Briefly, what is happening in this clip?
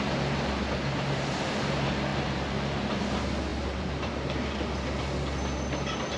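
Neral–Matheran narrow-gauge toy train running along the track, heard from inside a coach: a steady rumble of wheels and carriages with a low hum.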